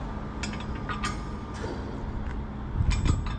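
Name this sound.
torque wrench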